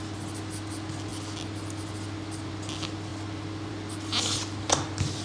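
Felt-tip marker writing on a slip of paper: faint scratchy strokes, a little louder near the end.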